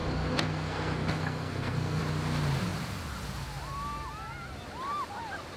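Jet boat engine (420 hp) running at a steady drone, then its pitch falls away about two and a half seconds in as the boat swings sideways into a spin, leaving the rush of spraying water and riders' shouts. Near the end the engine revs back up and settles into the drone again.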